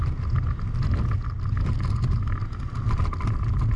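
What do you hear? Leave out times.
Riding noise from a mountain bike on a race trail: heavy rumble from wind and vibration on the bike- or rider-mounted camera's microphone, mixed with tyre and drivetrain noise.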